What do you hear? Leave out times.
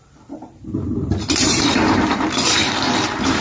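A metal spoon stirring fox nuts (makhana), almonds and cashews frying in ghee in a pan, scraping the pan and rattling the nuts.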